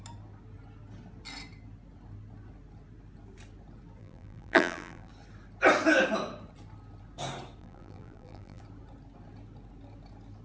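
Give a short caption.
Glass stirring rods clinking and tapping against glass beakers, a dozen or more short ringing clinks.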